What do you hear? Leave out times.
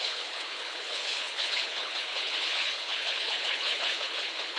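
JR Freight EF210 electric locomotive, the rear banker of a container freight train, rolling away over the rails.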